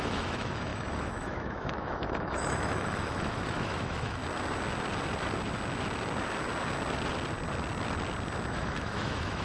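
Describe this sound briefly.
Steady rush of wind over the microphone of a camera mounted on a Bixler 2 foam RC plane in flight, mixed with the noise of its electric motor and propeller, as it descends on its landing approach. A faint steady high whine runs underneath.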